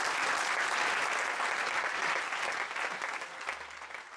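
Audience applauding, the clapping fading away steadily over a few seconds.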